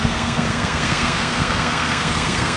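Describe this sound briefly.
Wind buffeting the microphone over breaking surf, with the steady low hum of an articulated dump truck's diesel engine running as it tips a load of sand from its raised bed.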